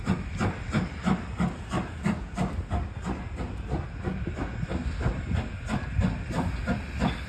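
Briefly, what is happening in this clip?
Strasburg Rail Road No. 90, a 2-10-0 steam locomotive, working past with a fast, even beat of exhaust chuffs over a steady hiss of steam.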